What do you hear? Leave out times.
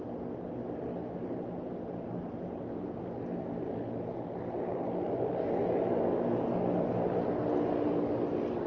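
De Havilland Canada Dash 7 turboprop engines running, a steady sound with several engine tones.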